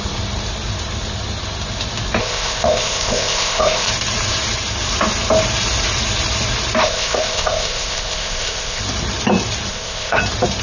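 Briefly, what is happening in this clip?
Diced onion and minced garlic sizzling in hot oil in a non-stick wok, with a steady high hiss.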